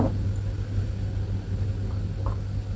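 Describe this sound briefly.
Cut-glass dessert bowls set down on a hard countertop: a few light knocks.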